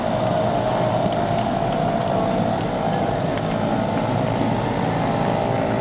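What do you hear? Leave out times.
Small motors of bumper boats running close by, their pitch wavering and rising and falling several times as the throttle changes.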